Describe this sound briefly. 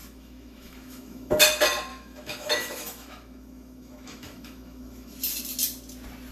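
Metal kitchen utensils clattering.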